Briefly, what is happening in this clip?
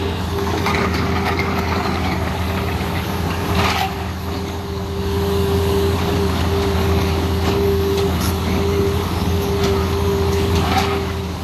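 Tata Hitachi Zaxis 220LC crawler excavator at work.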